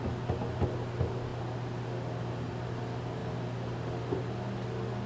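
Steady low hum with an even hiss over it from running workshop equipment. Three light knocks come in quick succession in the first second and a half, and another about four seconds in.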